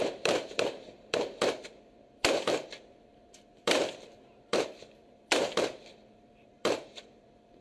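Rifle gunfire from a ship's deck: about fifteen single shots at uneven intervals, some in quick pairs or threes, with a faint steady hum underneath.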